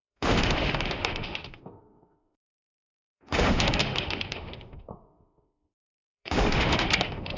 Sound effects > Natural elements and explosions
sounds of custom rock explosions as if someone is cracking the ground; destroying boulder or grabbing some building or boulder.